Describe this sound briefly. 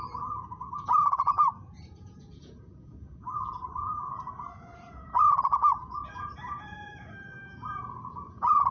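Zebra dove cooing: rolling, trilled coos repeated in phrases.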